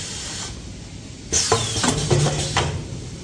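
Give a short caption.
Four short hissing bursts, the third the longest, from the pneumatic bagging unit of a hand towel packing machine, over a steady machine hum.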